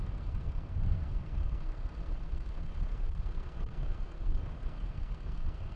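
Compound-turbo diesel engine of a lifted Ram 5500 off-road wrecker idling, a continuous low rumble that swells and dips.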